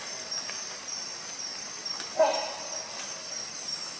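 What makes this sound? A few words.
hornbill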